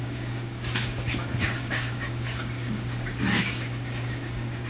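Pembroke Welsh corgis panting, with a few short puppy noises, the loudest about three and a half seconds in, over a steady low hum.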